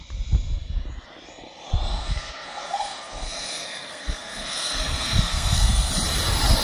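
Radio-controlled model jet flying a pass: its engine's high whine and rush grows steadily louder through the second half and peaks as it goes by close near the end. Wind rumbles on the microphone in the first two seconds.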